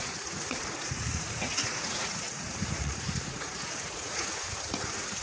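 Sliced onions sizzling steadily in deep hot oil in a kazan, the frying stage of a plov, with a few sharp clicks.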